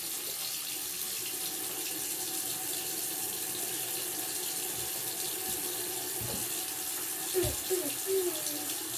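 Bathroom sink faucet running warm water in a steady stream into the basin. A few brief vocal sounds come near the end.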